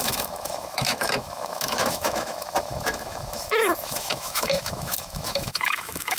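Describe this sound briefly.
Metal tongs clinking and a wire grill grate clattering as it is laid over a charcoal and wood fire.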